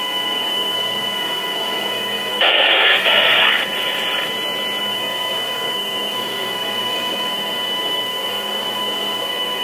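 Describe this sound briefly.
Live police scanner audio stream played through a computer speaker.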